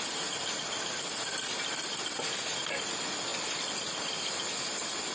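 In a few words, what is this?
room tone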